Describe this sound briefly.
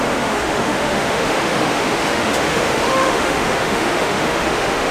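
Ocean surf breaking on the beach: a steady, even rush of waves.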